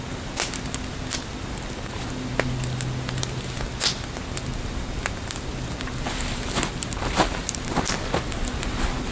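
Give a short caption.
Small twig-kindling campfire catching and crackling.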